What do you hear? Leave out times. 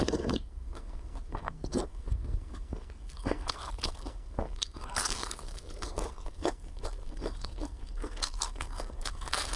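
Close-miked eating: bites into crisp pan-fried beef-filled pies, with the crust crunching and the mouthful chewed in a dense run of irregular crackles.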